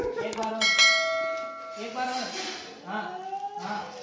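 A bell struck once about a second in, ringing for about a second before it fades, with voices around it.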